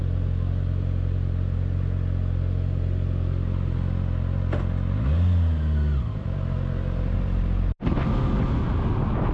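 Kawasaki ZX-6R inline-four engine idling steadily, with one quick throttle blip about five seconds in. Near the end the sound jumps to the bike under way, with engine and wind rush.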